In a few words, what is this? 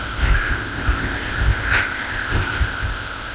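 wind noise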